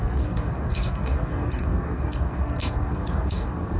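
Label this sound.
fabric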